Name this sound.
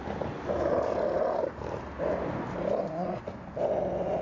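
dog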